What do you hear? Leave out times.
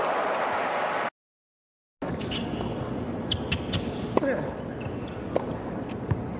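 Tennis rallies in an indoor arena: sharp racket-on-ball hits and ball bounces.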